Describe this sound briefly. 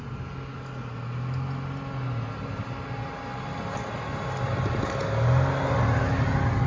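Pickup truck's engine revving as it climbs a sandy off-road slope, the revs rising and falling in surges.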